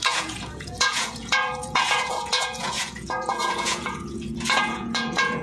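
Small metal parts clinking and scraping against each other as they are handled: an irregular series of sharp clinks that ring briefly.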